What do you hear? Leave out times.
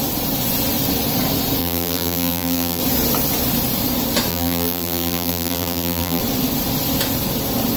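A metal slotted ladle stirring vegetables in a black kadai over a gas flame, with a steady sizzling hiss from the pan and burner.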